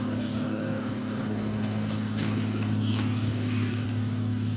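An airplane's engine droning steadily overhead, over the rush of the creek.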